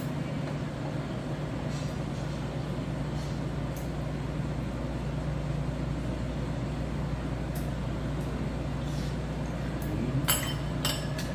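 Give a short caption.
Scattered light clinks of metal chopsticks and tableware over a steady low room hum.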